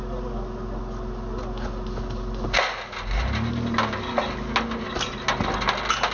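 The 1989 Toyota 4Runner's engine running with a steady low hum. About two and a half seconds in, the sound changes as the vehicle pulls forward, followed by a run of irregular clicks and knocks.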